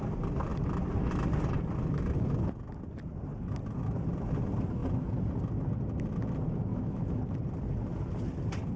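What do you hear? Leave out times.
Car engine and tyre noise heard from inside the cabin while driving along a rough, narrow country lane, with a few small knocks as the car bounces over the uneven surface.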